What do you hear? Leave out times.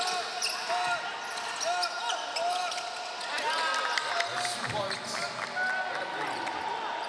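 Live game sound on an indoor basketball court: the ball bouncing on the hardwood floor and sneakers squeaking, with players' voices carrying in the hall.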